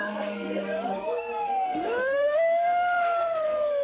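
A loud human voice wailing in long held tones that glide slowly up and then down in pitch, like an imitated siren, with a lower steady tone under it during the first second.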